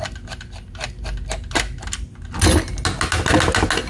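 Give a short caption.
Small screwdriver turning screws in the plastic body of a Tomy toy steam locomotive: scattered light clicks and ticks.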